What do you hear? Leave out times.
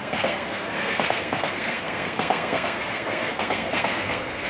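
Freight train of container flat wagons passing close by.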